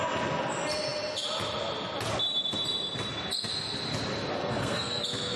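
A basketball bouncing on a hard court during play, with short high squeaks and indistinct voices echoing through the hall.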